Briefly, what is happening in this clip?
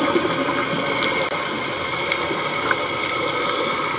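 Scuba diver breathing through a regulator underwater.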